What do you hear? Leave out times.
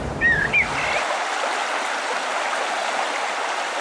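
Small birds chirping in short, scattered high calls over a low rumble of wind on the microphone.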